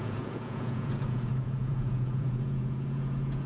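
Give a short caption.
Plymouth Barracuda's engine and exhaust heard from inside the cabin while driving, a steady drone over road noise.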